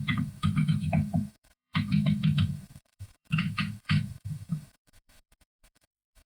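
Computer keyboard typing in three short runs of quick, faint keystrokes, one run per word, stopping about four and a half seconds in.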